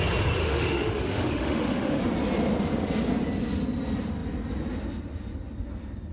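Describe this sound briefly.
Jet airliner's turbofan engines at takeoff thrust as it climbs out overhead.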